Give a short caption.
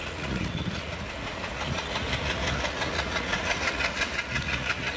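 ALCo WDM-3A diesel locomotive's V16 engine chugging hard under load as it hauls a passenger train past.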